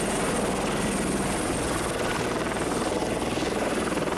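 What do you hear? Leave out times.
Helicopters running at close range on a heliport.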